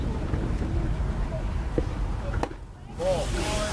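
Baseball pitch smacking into the catcher's mitt, one sharp pop about three-quarters of the way through, after a smaller knock, over spectators' chatter. Voices pick up again just after the catch.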